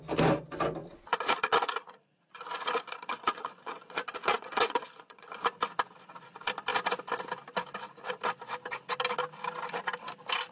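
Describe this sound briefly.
Corrugated flexible hoses of a diesel heater, the combustion-air inlet and the exhaust pipe, being pushed and twisted onto their spigots and through the holes in the metal mounting box, their ridges rasping and scraping irregularly.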